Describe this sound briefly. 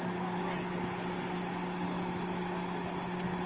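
A vehicle engine running steadily at idle: a constant low hum that does not change in pitch or level.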